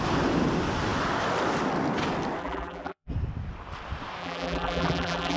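Sea waves breaking and washing up a pebble beach in two surges. The sound cuts out for a moment a little over two and a half seconds in.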